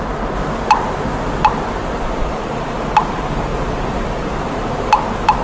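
Five sharp, brief clicks over a steady background hiss, the last two close together near the end.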